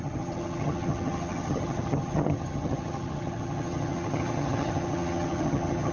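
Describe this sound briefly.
Fishing boat's engine running steadily.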